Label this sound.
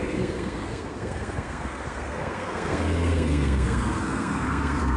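car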